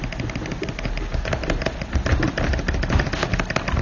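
Computer keyboard keys clicking in quick, irregular taps, as someone types.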